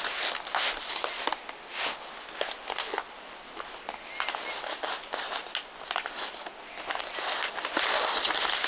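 Sheet of paper being folded and handled: irregular rustling and crinkling with many small sharp clicks and taps, busiest near the end.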